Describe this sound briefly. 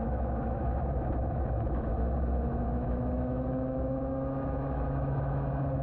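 Yamaha TD1B two-stroke twin road racer running at speed on a track.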